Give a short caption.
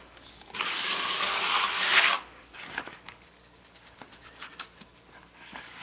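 A hand trowel and float scraping and smoothing gritty wet concrete in a countertop form, in repeated strokes with short pauses between them.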